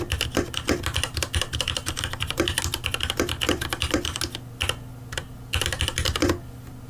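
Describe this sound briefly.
Typing on a Varmilo Summit mechanical keyboard.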